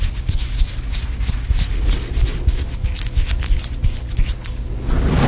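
Fingertips scratching and rubbing through hair against the scalp close to the microphone: a run of crisp, irregular crackles that stops about five seconds in.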